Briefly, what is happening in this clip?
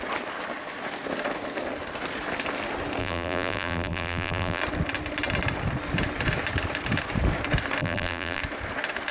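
Mountain bike tyres rolling over sand and gravel, a continuous crunching crackle dense with small clicks and knocks as the bike rattles over stones.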